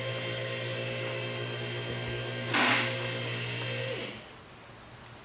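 A machine motor hum starts abruptly, runs steadily for about four seconds and winds down with a slight drop in pitch. A short, loud burst of noise about two and a half seconds in is the loudest sound.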